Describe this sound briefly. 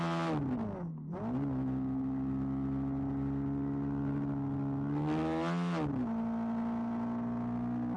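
BMW GS motorcycle engine under way, with wind rushing past.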